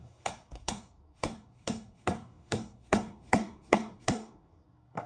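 A hammer strikes a bolt seated in an LS engine's crankshaft pilot bearing, about a dozen ringing metal blows at roughly two or three a second, then a short pause and a couple more near the end. Each blow drives the bolt into bread packed behind the bearing, forcing the pilot bearing out of the crank.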